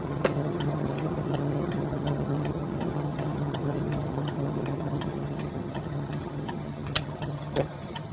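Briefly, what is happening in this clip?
Engine and road rumble heard inside a car cabin.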